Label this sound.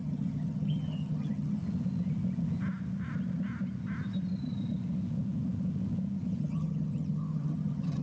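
rumble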